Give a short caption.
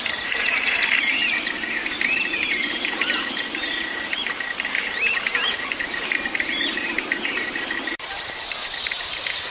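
Eurasian coot chicks peeping around a feeding adult.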